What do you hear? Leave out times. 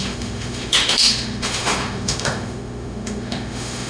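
Scattered light clicks and knocks of hand tools being handled, a cordless drill and a plastic drill-bit case.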